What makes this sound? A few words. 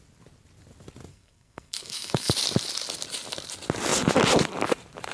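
dry leaves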